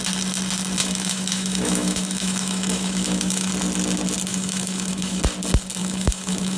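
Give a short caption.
Stick (arc) welder running a bead on steel: a steady frying crackle and sizzle of the arc with a few sharp pops, over a steady low hum.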